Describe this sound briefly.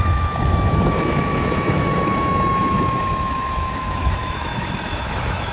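Zip-line trolley wheels running down the steel cable, giving a steady whine that falls slowly in pitch as the rider slows toward the landing, over a low rush of wind on the microphone.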